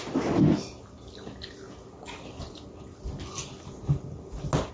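A person chewing a juicy piece of watermelon with the mouth closed, making wet, squishy chewing sounds. The loudest of them comes about half a second in, and there is a sharp click near the end.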